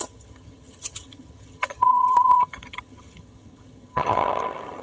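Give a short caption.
Loading an original flintlock military rifle.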